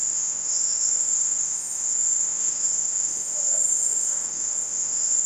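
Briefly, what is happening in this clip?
Crickets trilling steadily at a high pitch.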